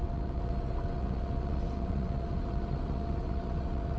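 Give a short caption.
Inside a LiAZ-5292.65 city bus.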